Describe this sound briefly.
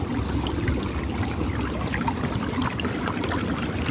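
Water running and trickling steadily along a narrow stone-lined irrigation ditch.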